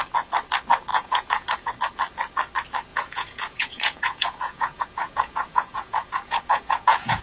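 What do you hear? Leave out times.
Lop-eared rabbit chewing a stalk of leafy greens.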